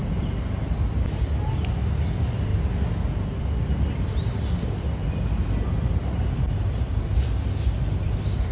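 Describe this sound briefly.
Outdoor ambience.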